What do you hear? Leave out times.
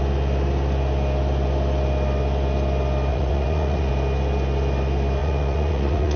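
Gehl 4625SX skid steer's diesel engine running steadily under load, powering a Rut Mfg. 60-inch hydraulic brush cutter. A few sharp cracks of brush and sticks being cut break through here and there.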